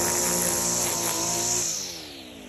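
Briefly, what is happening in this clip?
String trimmer motor running at high speed with a steady high hiss, its pitch wavering slightly as it cuts grass.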